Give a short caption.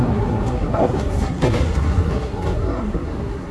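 Sotetsu New 7000 series electric train running, with its early Hitachi GTO-VVVF drive. A steady low rumble carries a few steady tones, with scattered clicks of the wheels over rail joints.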